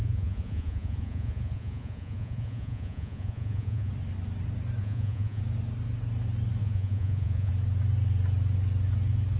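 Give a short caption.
A steady low mechanical hum and rumble, like a motor or machine running, swelling a little in loudness now and then.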